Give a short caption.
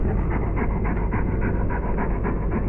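German Shepherd panting close by, quick and rhythmic.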